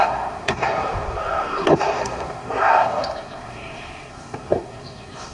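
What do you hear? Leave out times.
A hammer striking a wooden cross laid on the ground.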